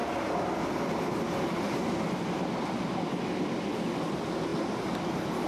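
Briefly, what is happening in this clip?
London Underground Piccadilly line 1973 Stock deep-tube train running fast through a station without stopping.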